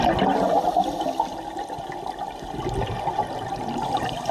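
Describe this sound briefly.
Scuba diver breathing through a regulator underwater.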